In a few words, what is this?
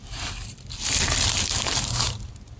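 soap shavings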